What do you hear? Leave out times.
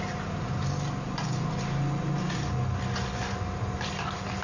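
A metal spoon stirring a yogurt mixture in a steel bowl, with irregular clinks and scrapes against the bowl, over a steady low hum.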